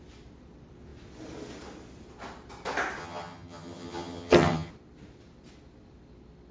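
Wooden kitchen drawer opened and rummaged in, then pushed shut with a thump about four seconds in; the thump is the loudest sound.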